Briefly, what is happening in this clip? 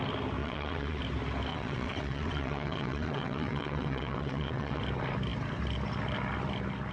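Vintage single-engine propeller light aircraft flying overhead, its piston engine droning steadily.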